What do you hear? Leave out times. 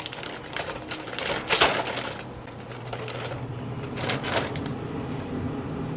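Zip-top plastic bag crinkling and rustling as it is handled with batter and trout pieces inside.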